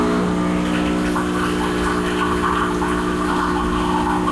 paisaje sonoro café 2 min
paisaje sonoro de una campana de la basura y mi máquina de café, hecho para proyecto colaborativo de TRAMAS, espacios de experimentación artística
te invitamos a ver el proyecto en el que se te invita a colaborar interviniendo estos paisajes